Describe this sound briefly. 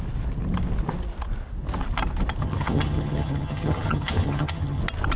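Mountain bike descending a rough dirt singletrack, heard from a helmet camera: a steady low rumble of wind and tyres on the trail, with frequent irregular clicks and rattles as the bike jolts over roots and bumps.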